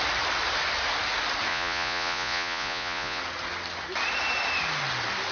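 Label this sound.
crowd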